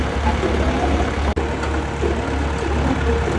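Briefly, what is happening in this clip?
Flatbed tow truck's engine running steadily with a low pulsing hum, powering the winch that drags a vehicle up the ramp.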